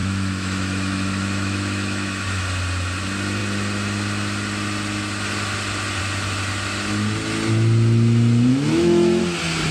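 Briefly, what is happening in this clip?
Honda R18 1.8-litre four-cylinder engine, fitted with a cold air intake and aftermarket exhaust, running on a chassis dyno: the revs climb and drop back several times as it pulls, with a rising whine from the spinning wheels and roller underneath.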